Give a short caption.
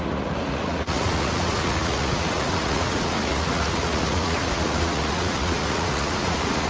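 River water rushing over the concrete wave structure of a whitewater park, a steady rush of whitewater forming one standing wave.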